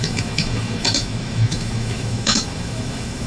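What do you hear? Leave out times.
Computer keyboard being typed on: faint, irregular key clicks, a few strokes louder than the rest, as a short phrase is typed.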